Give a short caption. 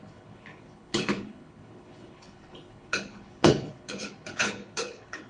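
Metal spatula clinking and scraping against a metal wok while stirring chicken wings, in irregular sharp clinks, sometimes several in quick succession.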